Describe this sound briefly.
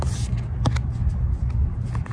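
Tarot cards being slid and flipped through by hand, giving scattered small clicks and snaps of card stock over a steady low rumble.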